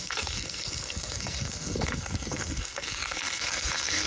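Crappie fillets frying in hot butter in a cast-iron skillet: a steady sizzle with many crackling pops and spits.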